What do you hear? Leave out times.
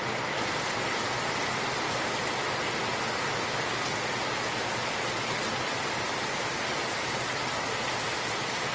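Heavy rain pouring steadily onto a concrete yard, a constant even hiss with no letup.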